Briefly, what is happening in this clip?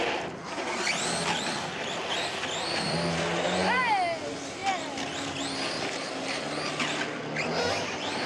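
1/5-scale radio-controlled buggy driving on asphalt, its motor revving up and down repeatedly, with voices over it.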